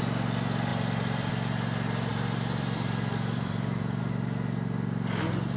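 Ride-on lawn mower engine running at a steady speed, its note changing and dropping briefly near the end.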